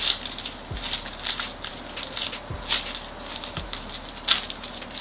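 Foil trading-card pack crinkling and crackling in irregular bursts as gloved hands tear and peel it open.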